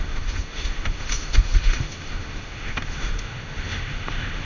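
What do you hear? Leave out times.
Mountain bike riding down a dirt singletrack: tyres rolling over packed dirt, with frequent clicks and rattles from the bike over bumps and roots and a low rumble throughout.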